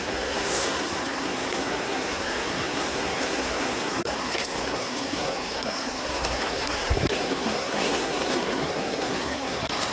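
Steady rush of a shallow stream running over rocks, with a few faint crackles from a small wood fire.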